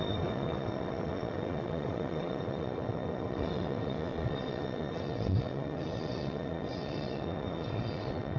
Recorded on the St Anthony Parkway Bridge above the Northtown Rail Yard. Several trains can be heard. Some are stopping, some are passing through, and one down the line was forming a train. Bridge vehicle traffic and wildlife can also be heard.